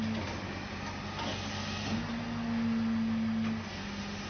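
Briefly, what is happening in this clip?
Tow truck running with its PTO-driven hydraulic pump working the wrecker boom.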